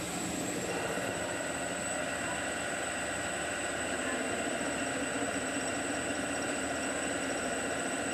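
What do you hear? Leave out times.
Four-spindle CNC special-purpose machine cutting a submersible-pump capsule: spindles running and tools cutting with a steady mechanical whine and rasp, under a spray of coolant.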